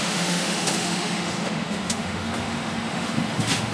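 2010 Mazda 3 GT's 2.5-litre four-cylinder engine idling steadily, a low even hum with a few faint clicks over it.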